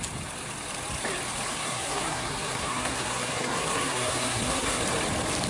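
A fire truck engine idling steadily.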